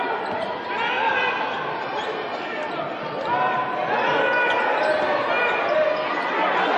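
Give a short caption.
Basketball game sounds: a ball bouncing on a hardwood court under a steady murmur of crowd voices.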